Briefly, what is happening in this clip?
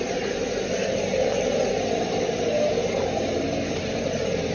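Off-road 4x4 engine running at low, slowly varying revs while crawling along a muddy, rutted track. There are two sharp clicks.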